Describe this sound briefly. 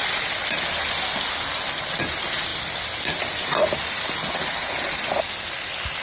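Chicken and whole tomatoes frying in oil in an aluminium pot.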